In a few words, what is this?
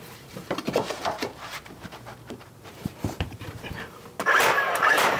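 cordless drill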